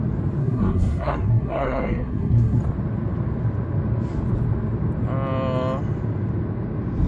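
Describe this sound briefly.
Steady low rumble of road and engine noise inside a moving car's cabin.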